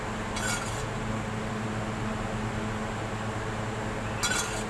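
Two short clinks of kitchenware, a dish or utensil knocking, one about a second in and one near the end, over a steady low hum.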